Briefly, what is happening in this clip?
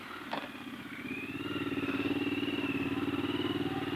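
Triumph Scrambler 1200's parallel-twin engine running at low road speed.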